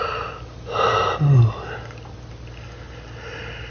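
A man's audible breathing: a breath in and a breath out, ending in a short voiced sigh that falls in pitch about one and a half seconds in, then quiet room tone.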